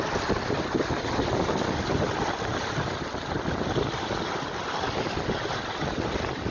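Water rushing along the hull and churning in the wake of an Ikone 7.50 sailboat under sail close-hauled, with gusty wind buffeting the microphone, the buffeting stronger in the first couple of seconds.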